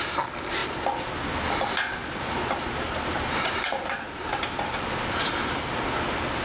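Scattered light metallic clinks and knocks from a lifting chain and an engine hoist as a heavy air compressor is lowered and steadied on the hoist, over a steady low hum.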